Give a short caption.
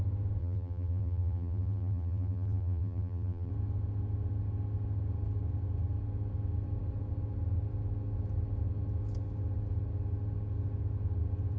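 Steady low rumble of a car driving at an even speed, heard inside the cabin: road and engine noise with a faint steady hum above it.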